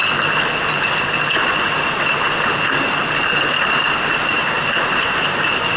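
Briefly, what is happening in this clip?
Bottling machine running on a factory line: a steady mechanical whir with a high, even whine, dotted with irregular clicks and clinks.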